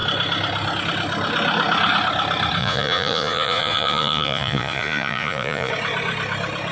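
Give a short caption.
Kubota MU5501 4WD tractor's four-cylinder diesel engine running steadily at low revs as the tractor drives slowly forward.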